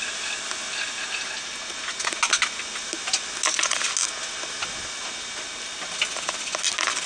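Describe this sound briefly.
Small 3D-printed plastic plates, metal pulleys, bearings and bolts being handled and fitted together: scattered clicks, taps and light rattles, some sharper than others.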